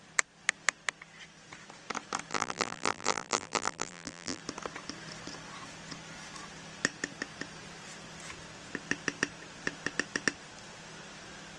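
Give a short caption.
Tapping on the glass front element of a Canon 24-70mm f/2.8 camera lens: sharp clicks in quick, irregular runs with short pauses between them.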